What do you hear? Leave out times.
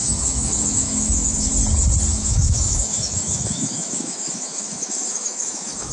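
Bat colony roosting in a limestone cave: steady, high-pitched squeaking and chattering of many bats at once.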